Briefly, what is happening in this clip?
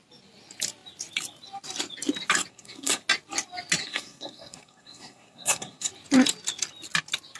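Eating at a table: forks clicking and scraping on a plate, mixed with crunchy chewing, in short irregular clicks.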